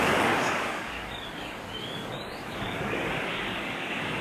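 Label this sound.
ocean waves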